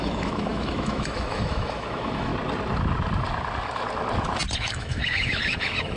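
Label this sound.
fishing reel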